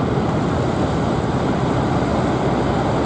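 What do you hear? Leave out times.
A motorised fishing boat's engine running steadily under way, mixed with the wash of water.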